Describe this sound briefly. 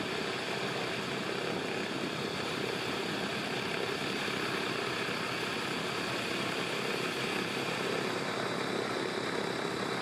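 B-17 bomber's Wright R-1820 Cyclone radial engines running steadily at idle on the ground during engine start-up.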